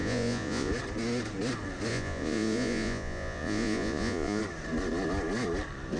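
Yamaha YZ250X's 250 cc two-stroke dirt bike engine under way, its pitch rising and falling again and again as the throttle is opened and rolled off.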